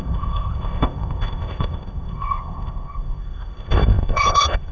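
Car road and engine noise heard from inside the cabin, a steady low rumble. About four seconds in comes a sudden loud thump, then two short high-pitched beeps in quick succession.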